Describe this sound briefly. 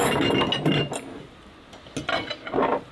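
Forks clinking against plates and glass tea glasses and saucers in three short flurries of taps, some strikes leaving a brief bright ring.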